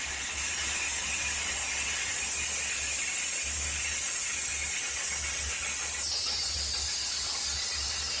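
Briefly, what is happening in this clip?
High-pressure gun of a battery-driven, diesel-heated steam cleaner jetting hot water, a continuous loud hiss over a low steady drone from the machine.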